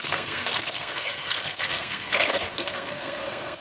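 Tap water running onto light red kidney beans in a metal colander in a sink while a hand rubs them, the beans clattering against the colander in irregular bursts. It drops off suddenly just before the end.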